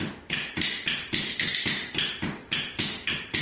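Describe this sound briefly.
Rhythm bones, a pair of wooden bones clacked in each hand, played in a quick, even old-time rhythm of sharp clacks.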